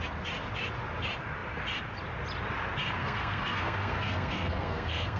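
Birds giving short, sharp calls, repeated irregularly about two or three times a second, over a steady outdoor background noise.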